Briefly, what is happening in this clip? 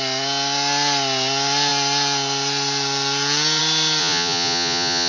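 Husqvarna 585 two-stroke chainsaw with an expansion chamber pipe, revved to full throttle and cutting through a frozen log under light pressure. The engine holds a steady high pitch with a few brief dips.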